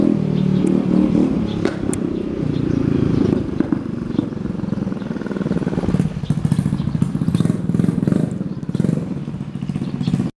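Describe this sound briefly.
CC 201 diesel-electric locomotive's engine throttling up as it pulls the train away.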